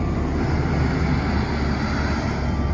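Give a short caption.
A Caterpillar 972K wheel loader's diesel engine runs steadily as the loader drives across a gravel pile.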